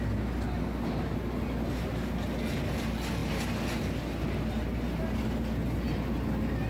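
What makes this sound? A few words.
carnival crowd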